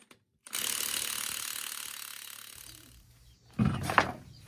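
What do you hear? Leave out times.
Cordless impact wrench whirring as it spins lug nuts off a semi truck's steer-axle wheel, in two runs broken by a short silence.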